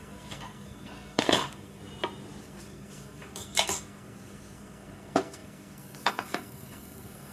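Kitchen bowls and utensils being handled: a scattering of separate sharp clinks and knocks, about seven in all, the strongest a double knock about one and a half seconds in and another about three and a half seconds in.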